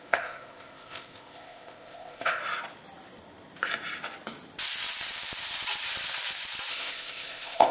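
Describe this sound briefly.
Eggplant sizzling as it is stirred in a frying pan.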